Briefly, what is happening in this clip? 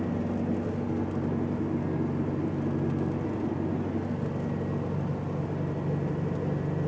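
Bobcat T300 compact track loader's diesel engine idling steadily just after a cold start in about 14 °F weather, heard from inside the cab.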